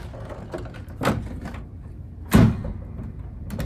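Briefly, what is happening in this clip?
A few clicks and knocks of metal parts being handled in an open Power Mac G4 tower case.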